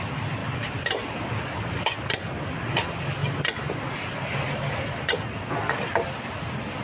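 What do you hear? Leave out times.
Cooking utensils clicking and tapping irregularly against a pan, about a dozen sharp strikes over a steady background noise.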